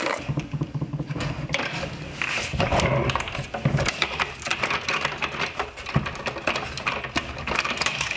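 A screw squeals briefly as it is backed out of the plastic housing of a BMW X3 LED headlight. Then comes a long run of plastic creaking, clicking and rubbing as the headlight's bottom bezel trim is worked loose by hand.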